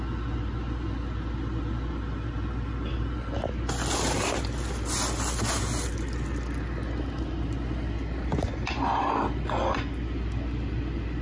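Steady low hum, broken by two short spells of scraping, rustling noise, the first about three and a half seconds in and the second, with a few sharp clicks, about eight and a half seconds in.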